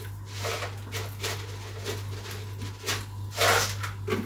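Knife cutting a row of slits into a sheet of dough and tapping the counter beneath it, a short soft stroke about every half second.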